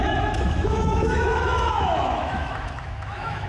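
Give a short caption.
Futsal match play on an indoor wooden court: repeated ball kicks and thuds and players' footfalls.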